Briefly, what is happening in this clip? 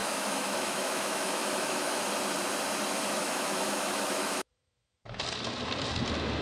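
Ecovacs DEEBOT N8+ auto-empty station's suction motor running, a loud steady rush as it pulls the dust out of the robot's bin.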